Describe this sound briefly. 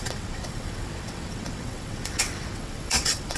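Steel lock pick clicking and tapping against the pins inside an Arrow six-pin rim cylinder, with the tension wrench in the keyway.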